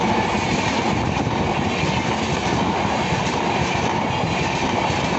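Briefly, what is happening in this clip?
ALCO diesel locomotive approaching and passing at speed.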